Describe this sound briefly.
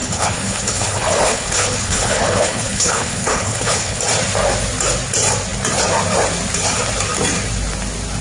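Chopped onions with ginger and garlic sizzling in hot oil in a wok, while a metal spatula scrapes and clacks against the pan as they are stirred.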